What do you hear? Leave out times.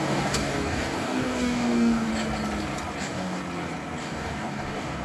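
Warco WM250V metal lathe running with a large faceplate and clamped workpiece spinning on the spindle, a steady machine noise that starts after a brief silence.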